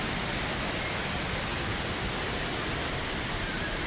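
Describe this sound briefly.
River water rushing over rocky rapids: a steady, unbroken hiss.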